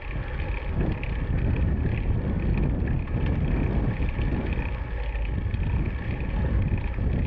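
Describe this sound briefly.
Steady low rumble of wind buffeting the microphone of a camera mounted on a road bicycle, mixed with road noise from the moving bike.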